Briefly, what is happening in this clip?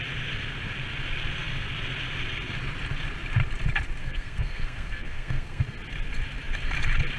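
Mountain bike riding over a dirt and rock trail: tyres rolling and crunching.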